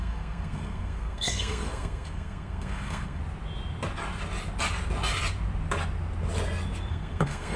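Wooden spatula stirring and scraping a dry mix of rice flour, tapioca flour, sugar and salt around a coated wok, in many irregular rasping strokes over a steady low hum.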